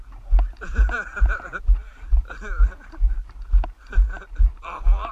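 Footsteps of a person walking on a dirt road, picked up through a camera carried by the walker: a low thud with each stride, about two a second.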